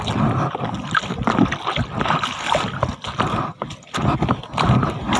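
Footsteps wading through shallow seawater: irregular splashes and sloshes with scattered small knocks, at an uneven walking pace.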